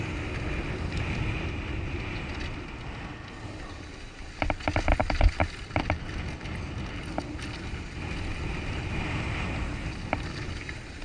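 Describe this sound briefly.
Downhill mountain bike riding a dirt trail, heard up close.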